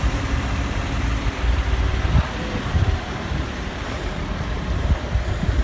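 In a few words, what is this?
car engine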